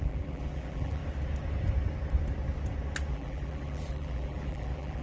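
Steady low hum of an idling truck engine, with small clicks of pliers working on metal air-line fittings and one sharper click about three seconds in.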